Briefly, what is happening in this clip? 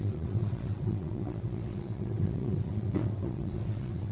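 A Brussels TNG low-floor tram in motion, heard from inside the passenger cabin. The wheels and running gear make a steady low rumble on the rails that swells a little now and then.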